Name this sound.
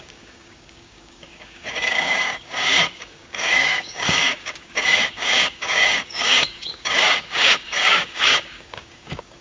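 hand saw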